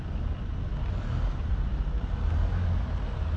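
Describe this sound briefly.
Street traffic.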